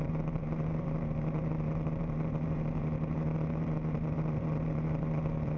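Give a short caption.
Johnson Fast Strike 150 two-stroke V6 outboard running at a steady cruising speed, one even low hum with a steady rush of wind and water over it, on a bass boat under way.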